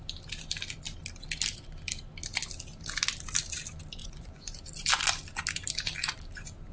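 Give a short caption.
Foil wrapper of a 2019-20 Panini Donruss Optic basketball card pack crinkling and crackling in the hands as it is worked and torn open.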